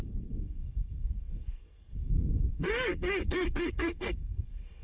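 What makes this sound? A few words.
duck call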